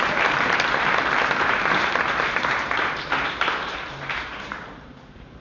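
Audience applauding, the clapping thinning and dying away over the last two seconds.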